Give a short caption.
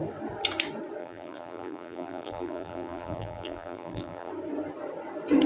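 Close-miked eating sounds: fingers mixing rice on a steel plate.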